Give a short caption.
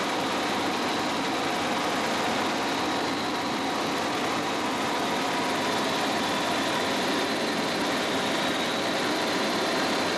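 Helicopter cabin noise in flight: the steady drone of engine and rotor, with a steady high whine over it.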